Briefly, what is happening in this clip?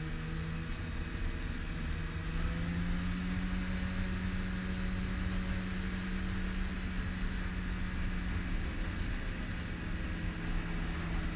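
Sport motorcycle's engine running at steady highway cruising speed, under heavy wind rumble on the bike-mounted microphone.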